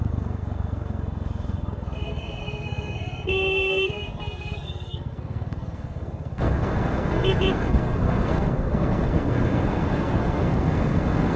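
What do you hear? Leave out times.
Bajaj Dominar motorcycle being ridden, engine and road noise running.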